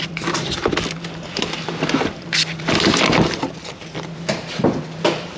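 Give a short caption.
Clicks, scrapes and knocks of a car battery being worked loose and lifted out of its tray in the engine bay.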